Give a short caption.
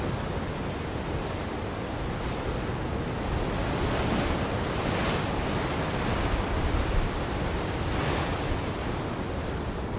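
Heavy ocean surf breaking.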